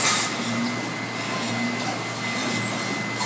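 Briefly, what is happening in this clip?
CNC brake-disc drilling machine at work.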